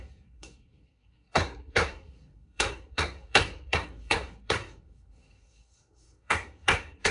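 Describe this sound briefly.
Hand hammer striking hot steel on an anvil in quick runs of two to five blows with short pauses between, each blow ringing sharply. This is freehand forging, necking down the shank of a forged screw over several heats.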